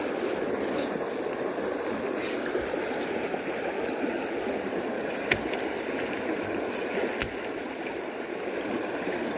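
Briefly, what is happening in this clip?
Steady rush of moving creek water, with a few sharp faint clicks.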